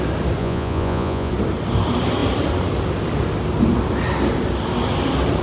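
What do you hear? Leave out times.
A steady rushing noise with a faint low hum, such as gym room and ventilation noise picked up by the camera microphone; no clear clank or impact stands out.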